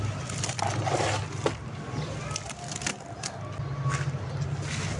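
Hands squeezing and kneading wet sand-cement slurry in a plastic basin: irregular wet squelches, slaps and splashes over a steady low hum.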